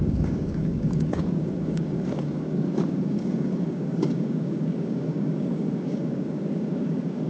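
A few light snaps and footfalls as a person steps through dry bankside grass and sits down, over a steady low outdoor background noise.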